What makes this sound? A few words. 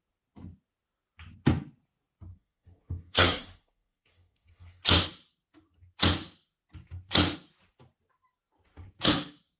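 stapler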